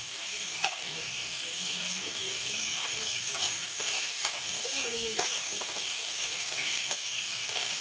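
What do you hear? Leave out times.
Pork cubes sizzling in hot oil in a wok as they brown, with a steady hiss.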